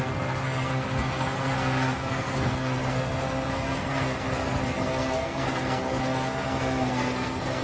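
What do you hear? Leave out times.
Fendt reverse-drive tractor's diesel engine and its mounted Reco Mengele SH 40 forage harvester running under load, chopping grass and blowing it into a silage trailer, with the Fendt 820 pulling the trailer running alongside.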